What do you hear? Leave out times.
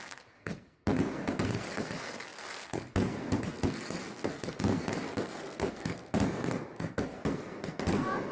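Aerial fireworks going off.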